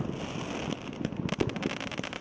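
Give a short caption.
A 49-shot consumer firework cake with 0.4-inch plastic tubes firing shot after shot. The launches and bursts run together in a steady, unbroken barrage of sharp bangs and pops.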